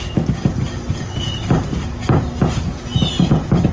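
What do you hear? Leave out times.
Shop rag rubbing tung oil into a wooden mallet of purpleheart, walnut and maple, with light knocks as the mallet is turned and set down on the plywood bench.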